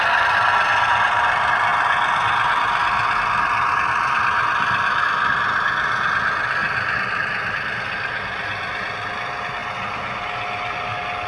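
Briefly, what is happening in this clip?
Diesel switcher engine sound played by the ESU LokSound decoder in an HO scale Athearn Genesis MP15AC model, through its small onboard speaker, mixed with model freight cars rolling on the track.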